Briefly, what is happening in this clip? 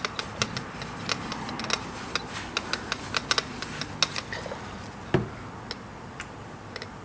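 Scattered light clicks and taps from handling a drill, its foam polishing cone and a bottle of metal polish while the polish is applied; the drill is not running.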